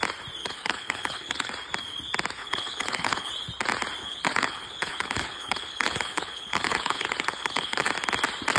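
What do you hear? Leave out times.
Fireworks finale barrage: continuous rapid popping and crackling from many shots going off at once.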